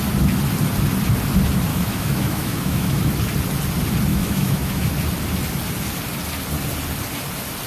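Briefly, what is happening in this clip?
Heavy rain pouring steadily onto the ground and floodwater.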